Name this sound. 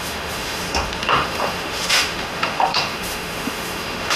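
metal handling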